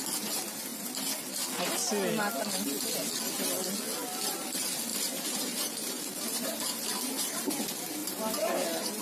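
Takoyaki batter sizzling on a hot takoyaki griddle, with light clicks and scrapes of a metal pick turning the balls in their cups.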